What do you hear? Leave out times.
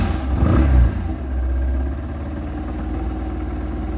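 Kymco Quannon 125 motorcycle's single-cylinder engine idling steadily, with several short throttle blips where the revs rise and fall back.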